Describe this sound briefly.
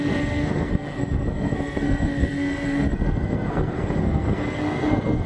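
Model airplane's motor and propeller running at steady high throttle during takeoff and climb, heard from the onboard camera: a steady whine over loud rushing wind on the microphone.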